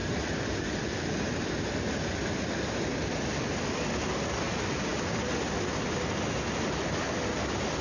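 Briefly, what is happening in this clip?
Mountain stream rushing over rocks: a steady, loud rush of water.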